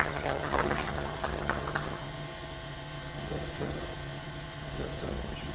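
Steady electrical mains hum from a microphone and sound system, with a flurry of small clicks and rustles in the first two seconds and faint murmured voices later.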